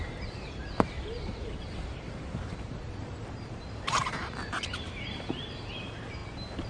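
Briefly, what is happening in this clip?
Small songbirds singing in the forest.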